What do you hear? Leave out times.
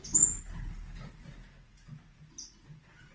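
Small estrildid finches calling in an aviary: short, high chirps scattered irregularly.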